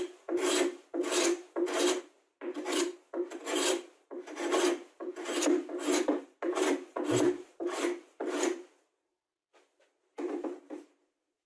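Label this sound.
hand plane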